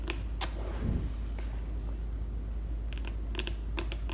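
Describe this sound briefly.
X-Acto craft knife blade scratching dried watercolour paint off the paper to lift out a thin light line.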